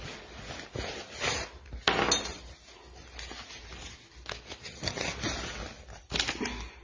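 Scattered rustling, crinkling and light clicks of small items being handled while a bag is got ready, coming in short irregular bursts.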